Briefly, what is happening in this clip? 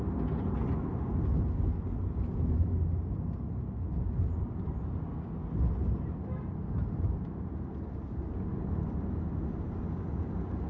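Car driving through city traffic: a steady low rumble of road and engine noise.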